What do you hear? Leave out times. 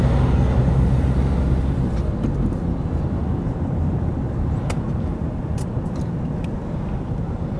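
A car driving at town speed: a steady low rumble of engine and road noise that swells and eases a little.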